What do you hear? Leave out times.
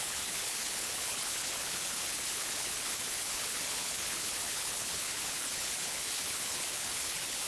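Steady white noise: an even, unbroken hiss, strongest in the treble, played as a sleep aid for a newborn.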